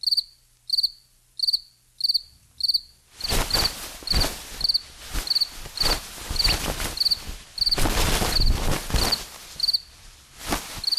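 A cricket chirping steadily, about one and a half chirps a second. From about three seconds in, cloth rustling in irregular bursts as bedding is spread and smoothed over a bed.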